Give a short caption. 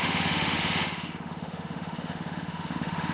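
Harbor Freight Predator 14 hp single-cylinder engine on a garden tractor, just started on choke and running.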